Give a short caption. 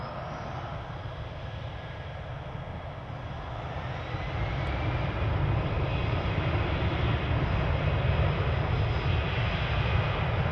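Airbus A320 jet engines at takeoff power on the takeoff roll.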